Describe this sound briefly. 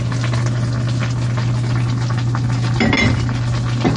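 A glass pot lid is lifted off a wok and set down.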